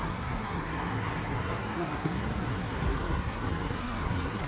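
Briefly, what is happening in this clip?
City street traffic: motor vehicles running and passing.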